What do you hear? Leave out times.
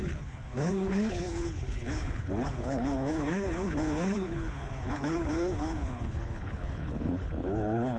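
Two-stroke motocross bike engine heard on board at race pace, its pitch climbing and dropping again and again as the rider works the throttle and shifts through the gears.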